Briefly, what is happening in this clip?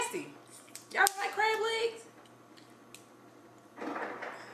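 A voice making two drawn-out wordless sounds.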